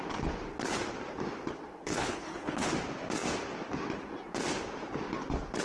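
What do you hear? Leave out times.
Aerial fireworks shells bursting one after another, about ten sharp bangs, each trailing off before the next.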